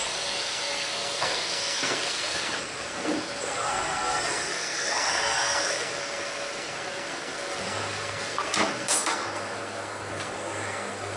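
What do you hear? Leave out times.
Car-factory machinery noise: a steady hiss of air and machinery.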